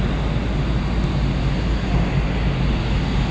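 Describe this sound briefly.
Steady low rumble and hum of a large car ferry under way.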